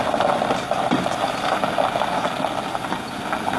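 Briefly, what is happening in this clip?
A Chevrolet Tahoe towing a travel trailer driving slowly over a dirt and gravel campsite track: a steady low vehicle noise with many scattered clicks and crunches from the tyres and the rig.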